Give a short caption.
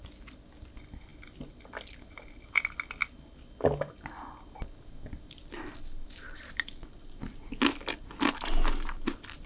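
Close-miked chewing and mouth sounds of a person eating blueberry cream layer cake, with many short sharp clicks scattered throughout.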